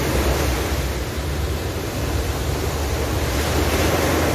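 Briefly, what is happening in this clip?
Sea surf: waves breaking and washing up a shore, with wind rumbling on the microphone.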